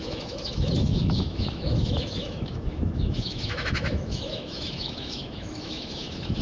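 Small birds chirping repeatedly over a low rumble of wind and handling noise.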